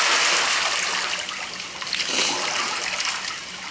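Splash of a person plunging into a swimming pool, the churning water loudest at first and fading over about two seconds into quieter sloshing as he swims.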